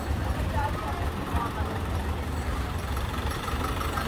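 Street ambience in slow traffic: a steady low rumble of vehicle engines idling, including a passenger jeepney alongside, under the chatter of a crowd of shoppers.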